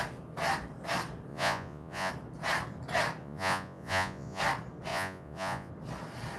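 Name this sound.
dog brushing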